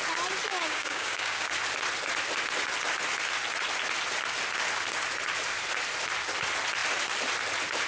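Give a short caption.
Studio audience applauding steadily through the whole stretch.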